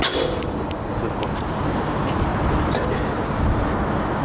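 One sharp metallic clang about a quarter second in from the long pipe extension and socket on an overtightened trailer hub nut, loaded by a man's weight, then a few faint clicks, over a steady low wind rumble.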